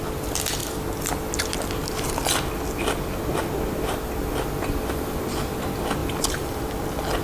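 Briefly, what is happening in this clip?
Close-miked chewing of a mouthful of crisp fresh vegetables.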